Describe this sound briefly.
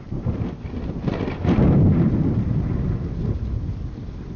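Thunder rumbling over steady rain.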